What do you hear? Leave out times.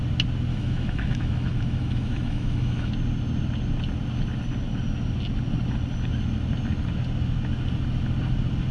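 Steady low drone of a Sterling tandem-axle plow truck's diesel engine and drivetrain, heard from inside the cab while driving, with scattered single sharp ticks and clicks.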